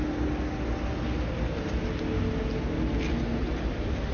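Steady low rumble of the Scania R tractor unit's diesel engine idling.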